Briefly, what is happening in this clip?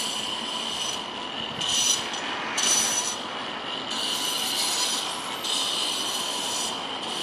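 Alstom Citadis X05 light rail tram running along street track.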